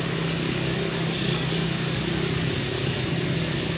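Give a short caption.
A steady low motor hum, like an engine running, with a few faint short high chirps.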